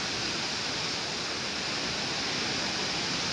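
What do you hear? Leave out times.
Heavy ocean surf breaking on a rocky shore.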